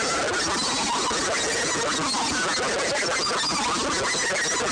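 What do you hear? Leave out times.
Electric guitar played as a chaotic noise freakout: a dense, unbroken wall of noise at a steady level, with many short squealing notes sliding up and down.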